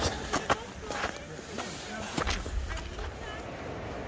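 Footsteps on a snowy gravel path, a few irregular crunching steps in the first couple of seconds, with wind rumbling on the microphone.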